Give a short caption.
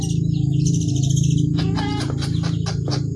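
Young hand-raised birds calling while being fed: repeated harsh, bleating cries mixed with short high chirps, over a steady low hum.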